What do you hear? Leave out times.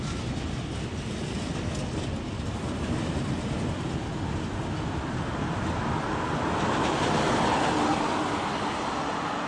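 Long freight train of high-sided open wagons rolling past close by: a steady rumble of wheels on rail with faint clicking over the rail joints.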